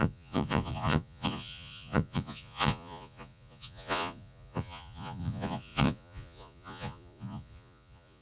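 Typing on a computer keyboard: irregular keystroke clicks, quick at first and then sparser with short pauses.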